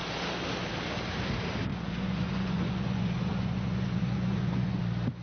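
Wake waves from a passing barge churning and slapping around a small fishing boat, with wind buffeting the microphone and a steady low engine hum underneath. The sound drops off sharply about four and a half seconds in.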